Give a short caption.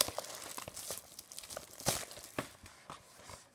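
Plastic shrink wrap being torn and pulled off a cardboard trading-card box by hand: irregular crinkling and crackling broken by sharp snaps of the plastic.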